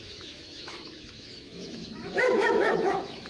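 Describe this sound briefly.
A dog barking in two quick bouts of repeated barks.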